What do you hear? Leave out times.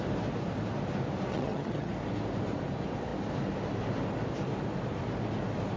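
Steady low drone of a boat's engine running under way, with water rushing along the hull and wind on the microphone.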